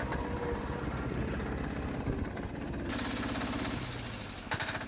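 Sears garden tractor's 6 HP air-cooled single-cylinder diesel engine running steadily. A hiss comes in about three seconds in, and there is one sharp knock near the end.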